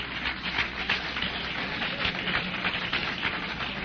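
Congregation applauding: a dense, steady patter of many hands clapping, over a steady low hum.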